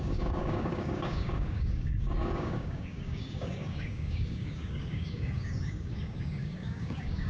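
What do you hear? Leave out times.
Yellow-vented bulbul nestlings begging to be fed: many thin, short, high chirps that drop in pitch.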